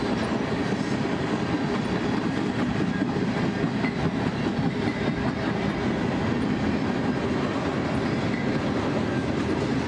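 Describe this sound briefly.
Freight train of boxcars and tank cars rolling past at a steady speed: a steady rolling noise of steel wheels on rail, with occasional faint clicks.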